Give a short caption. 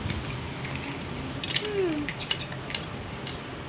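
Light clicks and taps of small plastic toys being handled and set down, scattered irregularly over a steady background hum.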